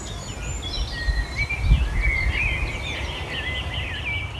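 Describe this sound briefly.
Songbirds singing, a run of quick warbling and chirping phrases over a low steady outdoor rumble.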